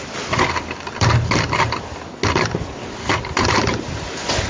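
Metallic clicks and clacks of a single-barrel break-action shotgun being handled at its action, a series of irregular sharp clicks over a few seconds.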